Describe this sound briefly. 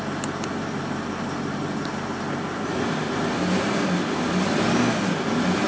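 Range Rover L405 engine idling.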